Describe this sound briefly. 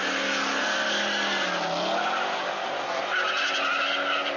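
Drag-race vehicles' engines accelerating hard down the strip, their pitch climbing and dropping back several times as they shift gears.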